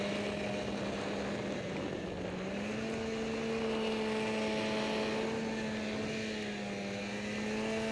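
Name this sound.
snowmobile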